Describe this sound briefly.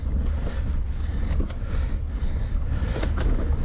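Steady wind buffeting on the microphone of a camera carried on a moving mountain bike, with frequent small clicks and knocks from the bike and its tyres going over the trail.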